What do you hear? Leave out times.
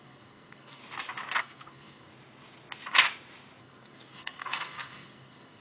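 Pages of a paperback book being turned by a small child's hand: four short bursts of paper rustling.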